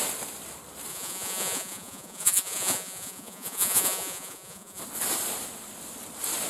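Leaf rake dragged through dry fallen leaves in repeated strokes, a rustling scrape about every second and a quarter. A couple of sharp clicks come about two seconds in.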